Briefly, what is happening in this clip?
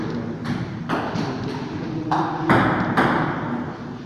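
Table tennis rally.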